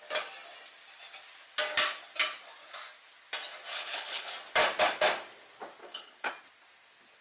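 Food sizzling in a large stainless steel frying pan while it is stirred with a spoon, the spoon scraping and clanking against the pan, loudest about four and a half seconds in. The stirring stops about five and a half seconds in and the steady sizzle goes on.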